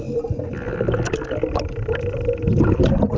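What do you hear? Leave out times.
Underwater scuba sound: a diver's regulator breathing.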